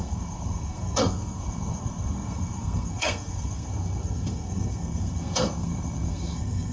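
Contactor in an electric-car conversion, switched by a Zilla Z2k controller, clicking three times about two seconds apart as the controller cycles it. The controller is reporting error 1141, "Main Contactor High Resistance", because the car's main battery breaker is still switched off.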